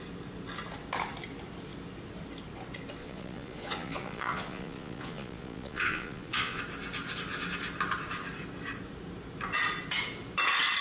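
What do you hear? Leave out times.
A kitchen knife slicing a raw steak on a ceramic plate: irregular sharp clinks and scrapes of the blade against the plate.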